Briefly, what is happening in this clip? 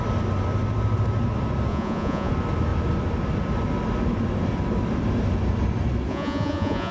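Class 67 diesel-electric locomotive hauling passenger coaches slowly past, its engine running with a steady whine over the low drone.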